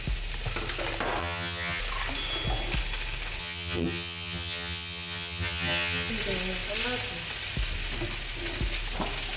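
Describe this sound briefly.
Food sizzling steadily in a hot frying pan while it is stirred.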